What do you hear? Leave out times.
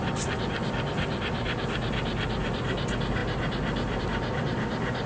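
A dog panting steadily and close to the microphone as it walks.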